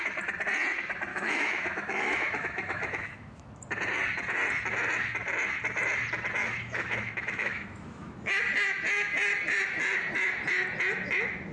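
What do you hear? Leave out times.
Acrylic Sitka RNT Mondo LA duck call blown by mouth in quacking runs: five bursts of rapid, closely packed quacks with short breaths between them.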